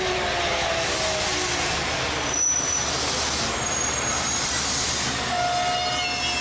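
An electric train moving along the adjacent track, its motor whine falling in pitch during the first second or so as it slows. Near the end there is a brief steady squeal with thin high tones. A steady low hum runs underneath, from the stopped diesel railcar idling at the platform.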